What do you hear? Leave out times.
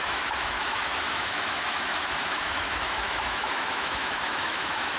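Steady rain falling, an even hiss with scattered drip ticks. A few low rumbles come and go.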